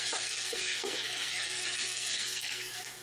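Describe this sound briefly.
Fried rice sizzling in a skillet while a wooden spatula stirs it.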